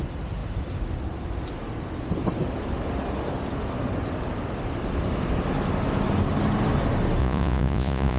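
Low rumbling vehicle noise that grows louder over the last few seconds.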